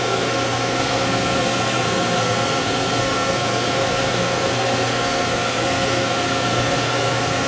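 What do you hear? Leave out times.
Hydraulic system of a 795-ton up-acting compression molding press running with a steady whine as the press closes in an auto cycle and builds tonnage.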